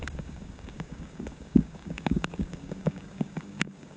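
Rain falling on creek water: a steady hiss with many irregular, sharp raindrop taps close by, a few louder than the rest.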